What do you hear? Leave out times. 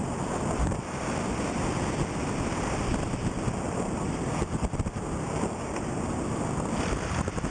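Loud, steady wind rushing and buffeting over the microphone of a paraglider in flight.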